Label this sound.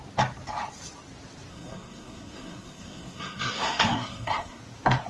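bonsai wiring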